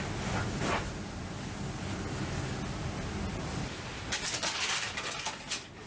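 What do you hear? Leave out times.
Steady background hiss.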